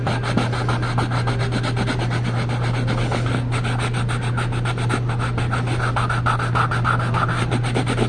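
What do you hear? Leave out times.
Colored pencil rubbing and scratching across a coloring-book page as an area is shaded in, over a steady low hum.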